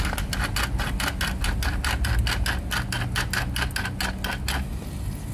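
Hand-held wooden pepper mill grinding pepper onto grilling seafood: a quick, even run of ratcheting clicks, about five or six a second, that stops about four and a half seconds in.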